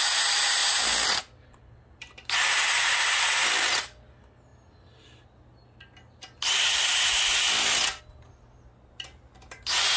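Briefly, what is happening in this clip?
A cordless drill with a socket spinning bolts down.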